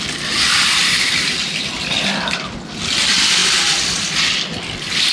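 Rain stick tipped over three times, its pebbles trickling down inside in a rain-like hiss; each pass swells and fades before the next.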